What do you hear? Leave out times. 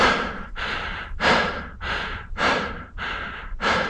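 A person breathing hard.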